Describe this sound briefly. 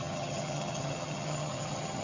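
A small engine running steadily at a constant speed.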